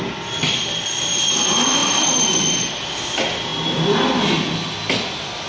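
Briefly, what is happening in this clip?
CNC glass cutting table running, its motors giving a steady mechanical hum with a high whine over it as the cutting head moves over the glass sheet.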